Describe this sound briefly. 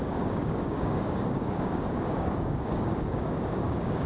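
Steady rush of wind across the microphone, mixed with a paramotor's engine and propeller running in flight, unbroken and even in level.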